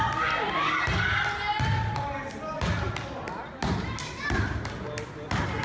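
Stepping: boot stomps and body slaps or claps from a solo stepper on a wooden stage, sharp single beats about every half-second to a second. Audience voices call out over the beats.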